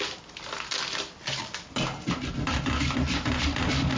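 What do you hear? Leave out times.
A block of margarine rasped on a flat metal hand grater, a rapid run of short scraping strokes with two brief pauses, under a low steady hum.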